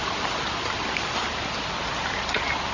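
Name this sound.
background noise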